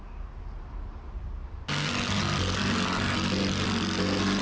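Handheld cordless power tool running against the edge of a plywood gunwale. It starts abruptly about two seconds in and runs steadily, with a hum under a loud rushing noise.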